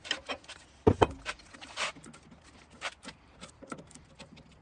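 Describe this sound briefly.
Bench chisel prying and scraping bark off a green redbud blank held in a lathe chuck, with scattered clicks, scrapes and small knocks as the bark chips away.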